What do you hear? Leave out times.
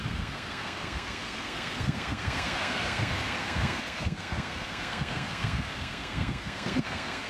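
Wind buffeting the microphone in irregular gusts over a steady wash of small waves breaking on the shore of a breezy bay.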